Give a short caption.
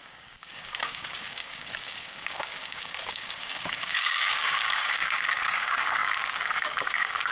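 Butter sizzling in a small frying pan, coming and going in spells.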